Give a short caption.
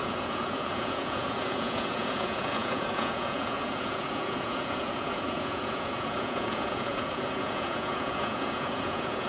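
Gas torch flame hissing steadily as it heats a crucible, melting sterling silver and brass together into hard silver solder.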